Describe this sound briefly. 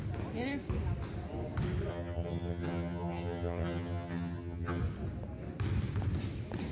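Basketball being dribbled on a hardwood gym floor: a string of sharp, irregularly spaced bounces, with voices of players and spectators around it.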